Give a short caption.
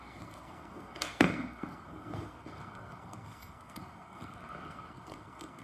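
Plastic pry tool working at the seam of an iPod Classic's metal back case: light clicks and scrapes.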